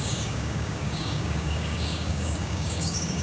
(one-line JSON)
{"title": "Sheep field, Rushall farm, Bradfield, UK - Ewes and lambs together in the field", "date": "2017-05-01 08:43:00", "description": "This is the beautiful sound of a field of sheep, first thing in the morning. There are ewes and lambs together, and many birds in the woodland area beside them. At 9am, it's beautifully peaceful here and you can hear the skylarks who live on this organic farm in harmony with their sheep buddies.", "latitude": "51.45", "longitude": "-1.16", "altitude": "87", "timezone": "Europe/London"}